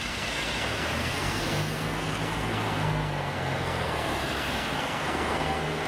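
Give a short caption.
Road traffic on a town street: cars and a van driving past close by, one after another, over a low engine hum.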